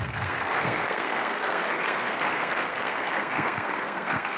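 Audience applauding, a steady wash of many hands clapping.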